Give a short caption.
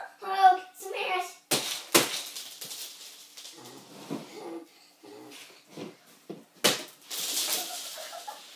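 Children playing at a small table.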